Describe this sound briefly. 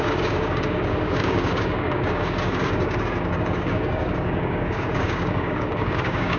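Drum concrete mixer running: a steady mechanical rumble with a held hum.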